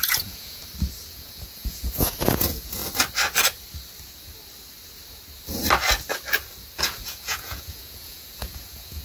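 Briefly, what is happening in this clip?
Kitchen knife halving cherry tomatoes on a wet wooden cutting board: irregular cuts and knocks of the blade against the board, several close together, with wet sounds of the juicy tomatoes.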